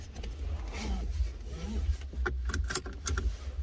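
A seatbelt being handled in a car cabin: a few small clicks and rattles come about two and a half to three and a half seconds in, over a low steady rumble.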